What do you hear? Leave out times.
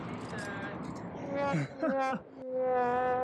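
Wind rushing steadily on the microphone, with a person's voice over it.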